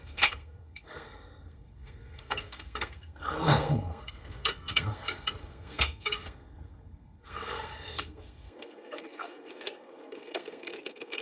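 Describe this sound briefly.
Metal tools and parts clinking and knocking in a string of separate short strikes, as in mechanical work on a car.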